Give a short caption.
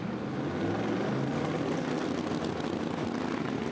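Endurance race cars passing at speed, their engine notes sweeping in pitch as they go by.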